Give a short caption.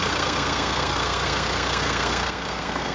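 Heavy truck diesel engines idling steadily, in shots cut together.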